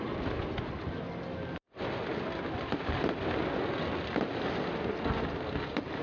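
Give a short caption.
Fireworks display: a dense, continuous wash of shell bursts and crackle.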